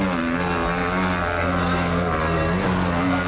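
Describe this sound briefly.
Enduro motorcycle engine revving hard, its pitch repeatedly rising and falling as the throttle is worked.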